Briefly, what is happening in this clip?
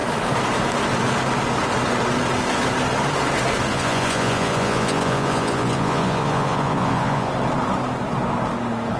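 A car's engine heard on board during a fast lap of a road-racing circuit, its pitch rising and falling with throttle and gear changes.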